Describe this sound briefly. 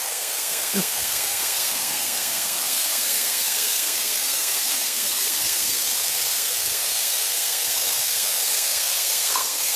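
Waterfall heard close up: a steady, even rush of falling water and spray.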